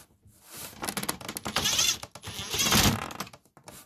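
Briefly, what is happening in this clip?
Handling noises: a run of irregular clicks, knocks and thumps.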